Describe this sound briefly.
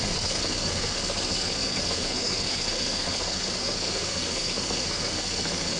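VAZ-2109 engine running, recorded close up from under the bonnet while the car drives: a dense, steady engine and road noise.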